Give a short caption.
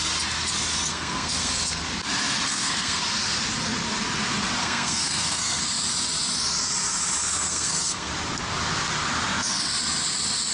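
Aerosol spray paint can hissing in bursts of varying length, starting and stopping again and again as paint is sprayed onto a wall.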